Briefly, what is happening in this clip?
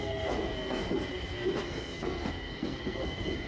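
Enshu Railway electric train pulling into the station, its wheels clicking over rail joints with a steady high squeal from the wheels on the curve.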